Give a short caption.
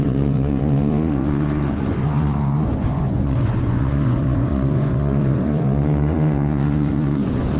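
Grass kart engine running hard under racing, heard from on board. Its pitch climbs and drops back several times as the throttle opens and eases.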